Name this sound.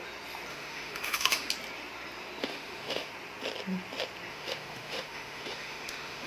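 chewing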